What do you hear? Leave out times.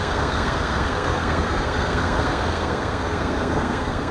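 Steady rush of airflow over the onboard microphone of a radio-controlled model plane in flight, with the faint hum of its motor and propeller underneath, its pitch shifting a little.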